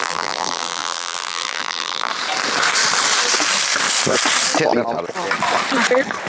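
Shrimp fried rice sizzling on a Skottle propane disc griddle as it is scooped out: a steady hiss with a few scrapes that fades out about four and a half seconds in.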